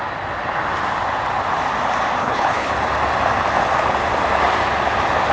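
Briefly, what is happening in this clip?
Jet airliner engines at an airport heard from a distance as a steady rushing roar.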